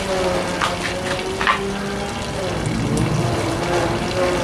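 Bilge water running out of a small boat's open drain-plug hole and splashing onto the grass, with a steady low hum beneath and a couple of short ticks about a second in.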